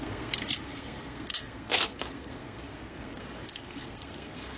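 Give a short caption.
Clear adhesive tape pulled off a small handheld dispenser and pressed onto a cardboard box.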